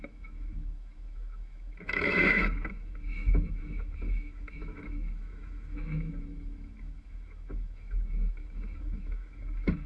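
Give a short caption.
Sailboat under way in a fresh breeze: a steady low wind rumble on the microphone with water rushing along the hull. Several louder rushing surges come through.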